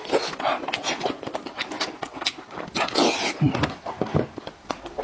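Close-miked mouth sounds of a man eating meat from a sauce-covered sheep's head: a quick string of wet lip smacks and chewing clicks, with a brief louder breathy hiss about two and a half seconds in.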